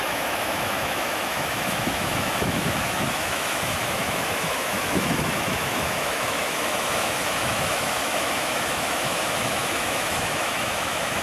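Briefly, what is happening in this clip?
Fast-flowing mountain stream rushing over rocks, a steady, even rush of water.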